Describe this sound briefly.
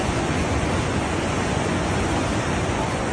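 Steady, dense rush of a fast, muddy floodwater torrent pouring through a street and over a wall.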